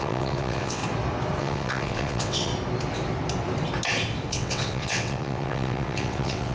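About five light metallic clicks and taps, the loudest about three and a half seconds in, as a small tool and the motor wires knock against the electric bike's frame while the wires are pulled through it. A steady low hum runs underneath.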